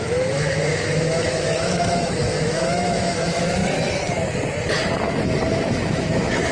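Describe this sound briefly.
Segway's electric drive motor whining, its pitch wandering up and down with speed, over a rough low rumble while riding over rough grass.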